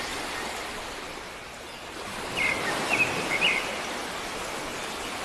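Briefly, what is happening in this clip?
Surf hissing and swelling as waves wash in.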